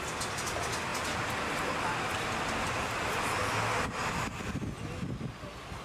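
City street traffic noise mixed with voices: a loud, steady rush that drops off suddenly about three and a half seconds in.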